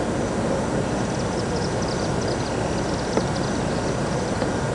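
Outdoor ambience: insects chirping faintly in a high, rapidly pulsing band over a steady background hiss and hum. A few sharp clicks, at the start, about three and a half seconds in and near the end.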